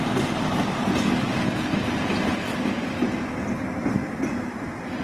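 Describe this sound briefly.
Two coupled SNCF Infra diesel locomotives moving away along the station tracks. Their engine drone fades gradually, with wheels clicking over rail joints.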